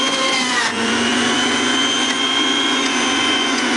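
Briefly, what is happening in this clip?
Electric juicer motor running steadily with a high whine while pressing bottle gourd into juice.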